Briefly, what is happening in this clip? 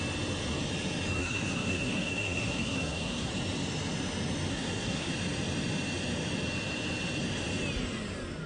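Leaf blower blowing air into a rock-crevice den to flush out a mink.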